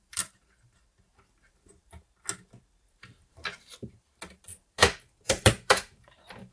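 Ferranti ULA, a 40-pin chip, being lined up and pressed into its socket on a ZX Spectrum 128K board: a run of irregular small clicks and taps as the pins seat, loudest and closest together about four and a half to five and a half seconds in.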